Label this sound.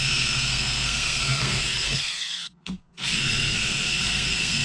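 drill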